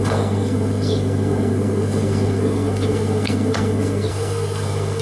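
Steady low mechanical hum with a few faint clicks; the hum drops a little in level about four seconds in.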